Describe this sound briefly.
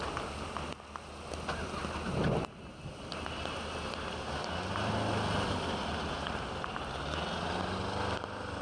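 Car engines revving up and down as vehicles push through deep floodwater, over a constant wash of water and rain.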